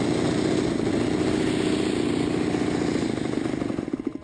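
Four-stroke nitro glow engine of a radio-controlled airplane running after it started backwards, then slowing near the end, its separate firing beats becoming audible as it winds down.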